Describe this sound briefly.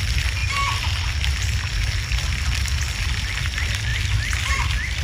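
Light rain falling, a faint steady patter with a low rumble underneath.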